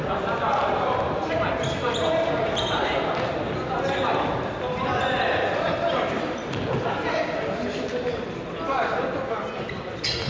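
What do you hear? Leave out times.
Indoor futsal play in a large, echoing sports hall: indistinct players' shouts and calls, with repeated knocks of the ball being kicked and bouncing on the wooden floor.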